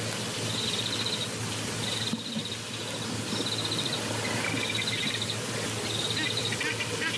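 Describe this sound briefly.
Evening insect chorus.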